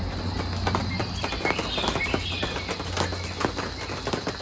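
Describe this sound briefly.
Outdoor early-morning ambience of irregular light taps and ticks.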